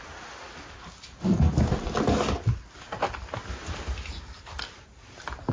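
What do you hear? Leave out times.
Dry straw and a shredded woven straw mat rustling and crackling as pet rabbits move about in it.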